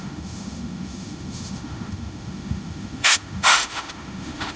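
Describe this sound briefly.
Graphite pencil scratching faintly on paper in short repeated strokes as a drawing is sketched.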